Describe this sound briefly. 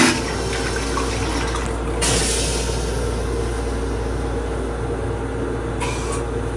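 Metro-North M7 railcar toilet flushing.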